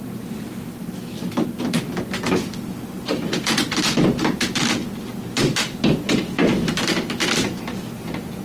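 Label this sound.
plastic pipe parts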